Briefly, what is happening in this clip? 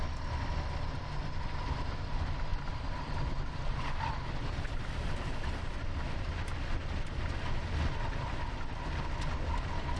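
Locomotive running along the track, heard from inside the cab.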